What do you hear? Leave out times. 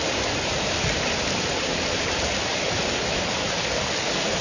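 Steady heavy rain falling, a continuous even hiss.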